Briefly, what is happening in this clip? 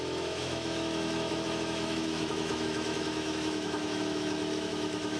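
HKS 700T fuel-injected turbocharged aircraft engine running at around 2,500–2,900 rpm during a magneto check. Its note dips briefly a few times.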